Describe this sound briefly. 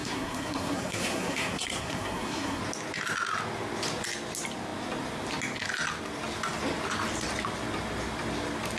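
Raw eggs poured from a small bowl into a glass mixing bowl.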